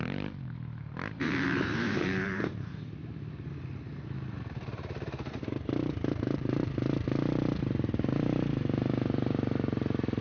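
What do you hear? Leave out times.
Pit bike engines revving, the pitch rising and falling several times.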